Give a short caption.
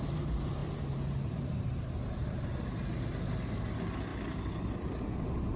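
Lorry tractor unit's diesel engine running as it drives slowly past, a steady hum that sinks slightly in pitch.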